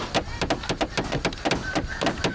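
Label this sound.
clicking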